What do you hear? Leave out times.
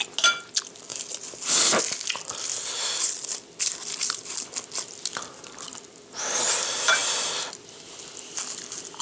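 Close-miked eating sounds from a lapel microphone: sheets of roasted laver crinkling and crunching, a spoon clicking against a ceramic bowl, and wet chewing of rice with spicy stir-fried webfoot octopus wrapped in laver. Sharp clicks are scattered throughout, with several longer stretches of crunching.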